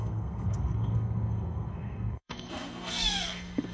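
A low steady hum cuts off suddenly, and then a cat meows in a wavering, falling call about three seconds in. The call sounds like "nom nom".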